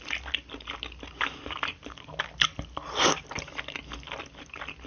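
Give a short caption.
Close-miked slurping and chewing of thick, saucy stir-fried jjamppong noodles.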